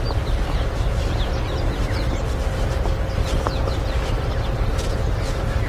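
Outdoor ambience of many small birds chirping in short, quick, downward-sliding notes, over a steady low rumble of wind on the microphone. A faint steady hum runs underneath.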